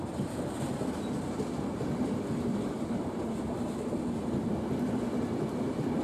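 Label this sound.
train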